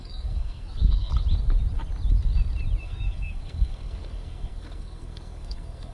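Wind rumbling on the microphone, with a few soft clicks and crunches as raw green yucca seeds are bitten and chewed. Faint bird chirps about halfway through.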